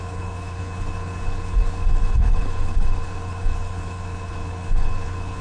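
A steady electrical hum runs under the recording. Several dull, low thumps come about halfway through and another near the end. The thumping is put down to siblings elsewhere in the house.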